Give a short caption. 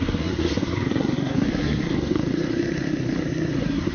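Motocross bike engine running steadily at low revs as the bike rolls slowly, heard close up from the rider's own machine.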